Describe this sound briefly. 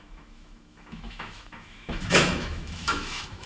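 The hinged steel landing door of a 1978 ZREMB lift being pushed open from inside the car.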